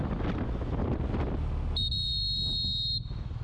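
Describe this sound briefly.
A motorcycle in motion, with wind rushing over the microphone and the engine running underneath.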